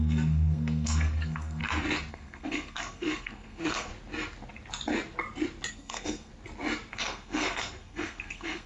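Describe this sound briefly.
Close-up chewing of crunchy French Toast Crunch cereal in milk.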